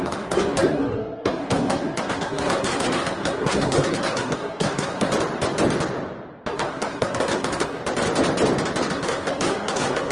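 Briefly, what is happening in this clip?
A long string of firecrackers going off in a rapid, unbroken rattle of bangs.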